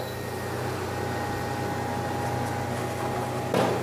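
Steady low hum with a few faint steady tones. Near the end comes a single sharp knock as the cut basswood sheet is lifted out of the laser cutter.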